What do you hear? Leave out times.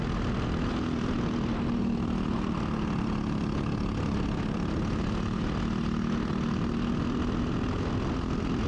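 Briggs & Stratton single-cylinder four-stroke kart engine running steadily, its pitch rising and falling only slightly.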